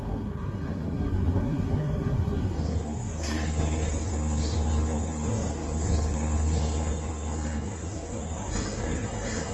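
Steady low background hum with short high chirps repeating about once a second, joined by a faint steady high whine, and a single click near the middle.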